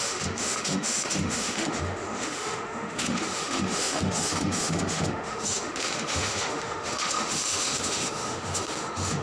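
Scissors cutting through brown pattern paper: a run of irregular crisp snips with paper rustling, as a drafted back pattern piece is cut out along its lines.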